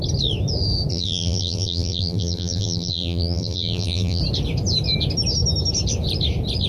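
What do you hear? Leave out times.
A flock of small songbirds chirping and twittering without a break, many short calls and trills overlapping.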